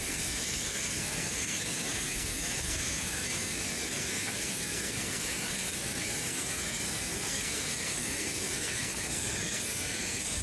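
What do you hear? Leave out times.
Steady outdoor background noise, mostly a high hiss.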